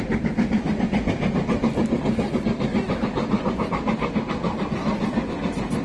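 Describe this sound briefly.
Steam-hauled passenger train crossing a concrete viaduct just overhead: a steady rumble and rapid clatter of the carriages' wheels.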